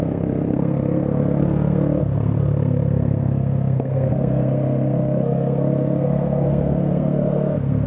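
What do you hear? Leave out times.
Motorcycle engine running at low speed in traffic, heard from the rider's position, its pitch stepping up and down several times with throttle and gear changes.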